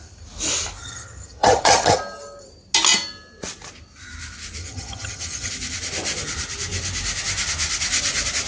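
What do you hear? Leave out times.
A few sharp knocks and clinks as the steel mixer-grinder jar is handled.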